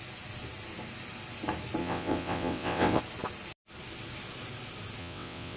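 Chopped pumpkin sizzling in a pan, with a quick run of scrapes and taps from a spatula stirring it about two seconds in. The sound drops out for a moment near the middle, then the sizzle goes on with a single knock of a metal potato masher against the pan near the end.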